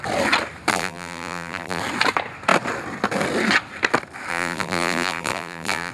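Skateboard wheels rolling on concrete, broken by about a dozen sharp clacks of the board being popped and landing.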